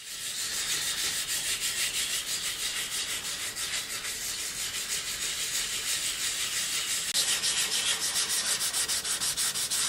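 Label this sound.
sandpaper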